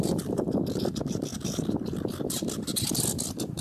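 American red squirrels scuffling in a fight: a dense run of scraping and rattling clicks.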